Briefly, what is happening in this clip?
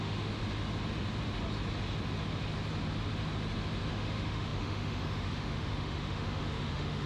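Cessna 152's four-cylinder Lycoming engine and propeller droning steadily, heard from inside the cabin on approach to land.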